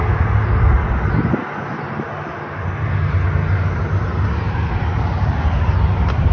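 Wind rumbling on the microphone over steady highway traffic noise; the low rumble drops away for about a second, one and a half seconds in, then returns.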